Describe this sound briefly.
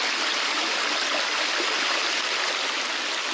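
A rocky mountain creek running over a small cascade.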